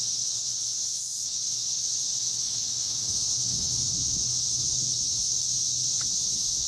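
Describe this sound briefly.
Dense chorus of Brood X periodical cicadas: a loud, steady, high-pitched drone that never breaks.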